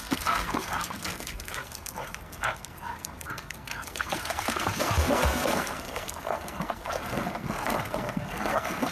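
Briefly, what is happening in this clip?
Dogs wading and splashing in shallow river water, with a dog whimpering now and then.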